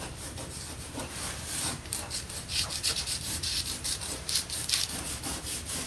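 Felt-tip pen scratching on watercolour paper in many short, quick strokes, faint, as curly fur is drawn in.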